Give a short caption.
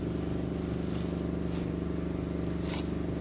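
A steady low mechanical hum made of several constant tones, like a motor running at an even speed, with scattered faint ticks and rustles over it.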